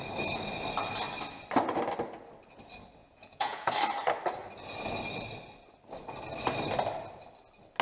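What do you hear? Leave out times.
The steel hand chain of a chain-operated overhead shop door being pulled hand over hand, clinking and rattling against the metal door track as the door moves.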